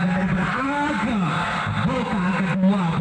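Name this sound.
voice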